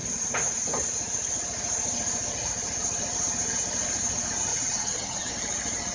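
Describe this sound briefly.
Wood-Mizer LT15 band sawmill with its 15 hp Kohler Pro-15 petrol engine running under load as the band blade cuts along a pine log, with a steady high whine over the engine.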